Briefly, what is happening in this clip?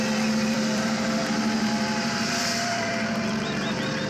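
Electric guitar feedback and amplifier drone held after the band stops playing, with a steady low hum and a higher squeal that wavers in pitch above it.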